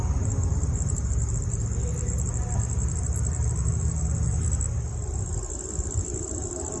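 A steady, high-pitched drone of insects trilling, over a low rumble that eases off near the end.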